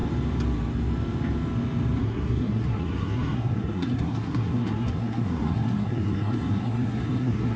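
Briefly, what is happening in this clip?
Case CX80 excavator's diesel engine running steadily under load, heard from inside the cab, with higher whining tones from the hydraulics coming and going as the bucket digs a trench.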